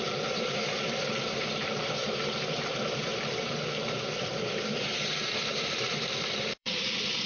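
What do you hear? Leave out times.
Salmon pieces sizzling as they fry in oil in a nonstick pan.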